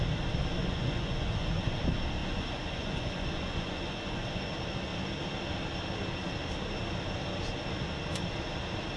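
Inside the cockpit of an Embraer Phenom 300, its twin Pratt & Whitney PW535 turbofan engines running: a steady rumble of engine and airflow with a high, steady whine on top. The level eases off slightly about two and a half seconds in.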